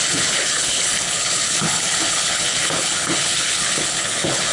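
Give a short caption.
Diced chicken breast sizzling steadily as it fries in a saucepan, with a spatula stirring it and clicking against the pan now and then.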